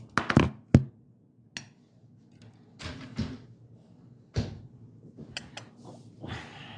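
Cereal being made: irregular clinks and knocks of a spoon and bowl with rustling handling noises between them. The sharpest, loudest clink comes about half a second in.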